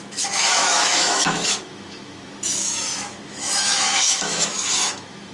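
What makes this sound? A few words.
knife scraping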